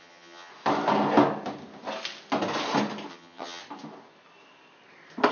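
Empty plastic jerrycans being handled and set down on a trailer bed: two stretches of hollow knocking and scraping, then a single sharp knock near the end.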